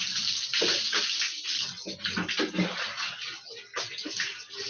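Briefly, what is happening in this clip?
Water poured from a dipper over a person's head and body, splashing onto a concrete floor, in several pours with short breaks between them.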